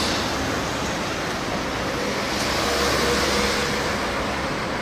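Street traffic: cars and a small van driving past, a steady wash of engine and tyre noise that swells about three seconds in and then eases off.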